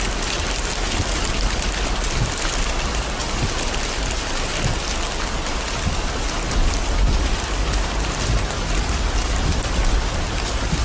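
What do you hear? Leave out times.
Heavy rain falling on a car's windshield and roof, heard from inside the moving car, over a steady low rumble from the car on the wet road.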